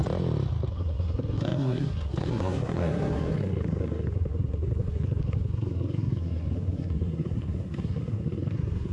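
Race ATV engine running with a few quick throttle revs that rise and fall in the first four seconds, then settling to a steady idle.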